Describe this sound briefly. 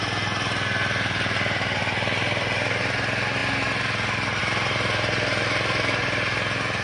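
Small air-cooled petrol engine of a walk-behind mini tiller running at a steady pitch while its rotary tines dig the soil.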